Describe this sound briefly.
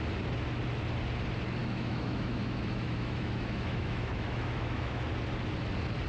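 Light floatplane's propeller engine running steadily in level flight, a constant low drone with the rush of air over an outside-mounted camera.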